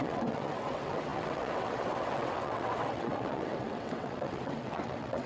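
Volvo Ocean 65 racing yacht under way: a steady rush of water and wind over the deck, with several sharp knocks and clicks from deck gear, most of them in the second half.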